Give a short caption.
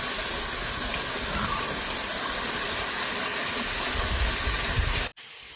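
Steady rushing noise, like flowing water, with a low rumble underneath.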